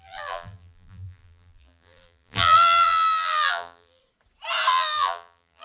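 A performer's voice screaming in wordless cries: a short falling cry, then a loud held scream a little over a second long that slides down at its end, then another short falling cry.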